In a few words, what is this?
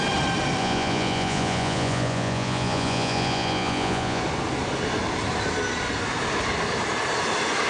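freight train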